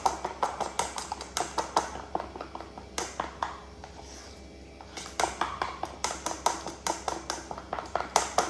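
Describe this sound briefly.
Metal spoon clinking rapidly against a ceramic bowl while stirring pancake batter, in three runs of quick taps with short pauses between them.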